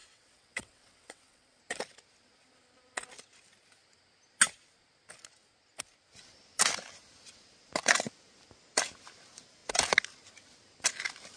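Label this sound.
hoe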